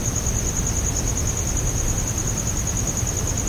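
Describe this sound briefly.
A steady, high-pitched insect trill that pulses rapidly and never breaks, over faint low background noise.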